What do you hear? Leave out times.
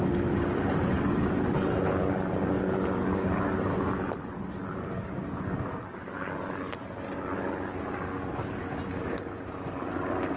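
Diesel locomotive's engine running hard as it hauls a train of coaches out past the platform.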